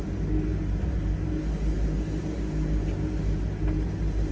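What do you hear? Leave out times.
Wood-Mizer LT70 sawmill's engine running steadily at an even speed, a low rumble with a steady hum.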